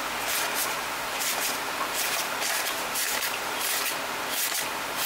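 World of Warcraft trading cards sliding against each other as a handful is leafed through card by card. They give a dozen or so faint, irregular swishes and flicks.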